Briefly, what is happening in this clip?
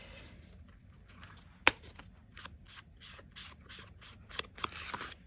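Ink being rubbed in short, quick strokes along the edges of a paper collage piece.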